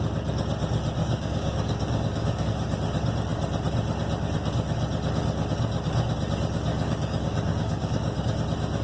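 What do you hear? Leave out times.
1978 Chevrolet farm truck's engine idling steadily while warming up after a cold start, heard from inside the cab.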